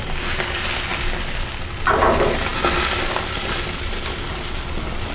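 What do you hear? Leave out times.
Two whole sea bream sizzling in a wire fish basket on a gas grill, a steady hiss, with a few short metallic knocks as the basket is handled and turned on the grate.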